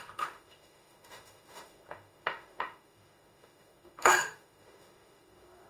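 A metal spoon clinking against ceramic bowls: a series of light clinks, then one louder, ringing clatter about four seconds in.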